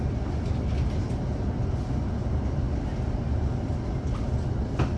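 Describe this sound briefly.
A JR Chuo Line rapid train heard from inside the carriage while running between stations: a steady low rumble from the wheels and running gear, with a few faint clicks.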